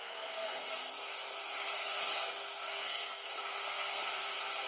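CNC oxy-fuel cutting torch burning through thick steel plate: a steady, loud hissing rush of cutting gas and burning steel that does not let up.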